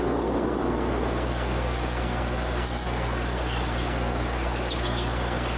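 Small songbirds giving short, high, scattered chirps over a soft steady outdoor hiss.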